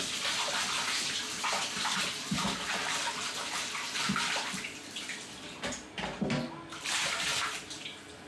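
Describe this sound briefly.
Kitchen tap running into a steel sink as things are washed by hand, with clunks and clatters from items knocking in the sink several times.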